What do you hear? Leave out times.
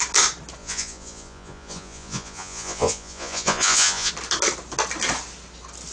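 Plastic food containers and packaging being handled and pried open on a table: irregular crinkles and sharp plastic clicks.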